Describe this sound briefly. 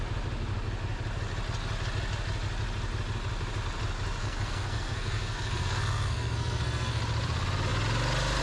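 Ducati Monster's V-twin engine running as the motorcycle rides at low speed through city traffic.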